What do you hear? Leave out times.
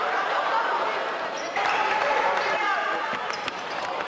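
Indoor futsal play in a large sports hall: players' shouts and calls.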